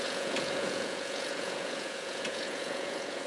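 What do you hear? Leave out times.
Big four-wheel-drive farm tractor's diesel engine working steadily under load as it pulls a tandem disc harrow, with the harrow's steel gangs rattling. The sound slowly fades as the tractor moves away.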